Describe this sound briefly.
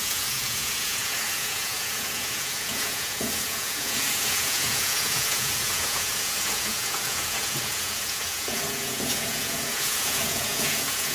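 Chopped tomatoes sizzling in hot oil with onion and ginger-garlic paste in a kadai, stirred with a spatula.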